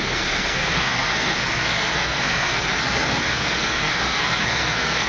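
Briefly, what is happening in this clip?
Steady rushing background noise of a Boeing 787 flight deck in climb: airflow over the nose and air-conditioning hiss, even and unbroken throughout.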